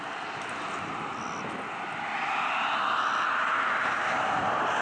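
A vehicle passing on the highway: its tyre and road noise swells from about two seconds in and is loudest near the end, over a steady background rush.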